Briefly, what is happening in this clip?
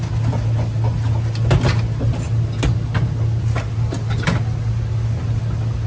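A steady low machine hum runs throughout, with scattered clinks and knocks of stainless steel bowls as sauce-coated noodles are lifted out of a large mixing bowl and portioned into small bowls.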